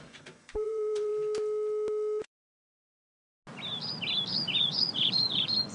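A wall telephone's handset is hung up with a sharp clack, and a steady telephone tone sounds for under two seconds before cutting off abruptly. After a second of silence, small birds chirp in a quick run of rising and falling notes over steady outdoor background noise.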